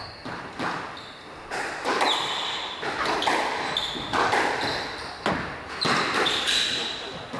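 Squash rally: the ball cracking off rackets and the court walls, a sharp strike every half second to a second, ringing in the enclosed court. Between strikes come short high squeaks of court shoes on the wooden floor.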